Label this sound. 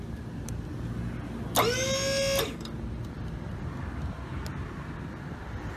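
hydraulic pump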